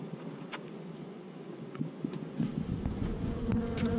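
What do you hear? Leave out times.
Honeybees buzzing around an opened hive.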